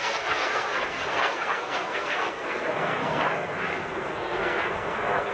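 Jet aircraft flying past: a steady rushing jet-engine noise that rises and falls a little in loudness.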